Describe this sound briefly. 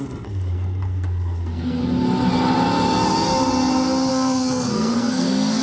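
Drift car engine held at high revs with the revs bouncing up and down as the car slides, tyres squealing and skidding.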